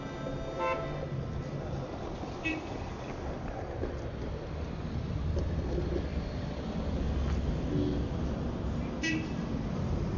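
Surfskate wheels rolling over asphalt with a steady low rumble, among street traffic, with short car-horn toots about a second in, near three seconds and again near the end.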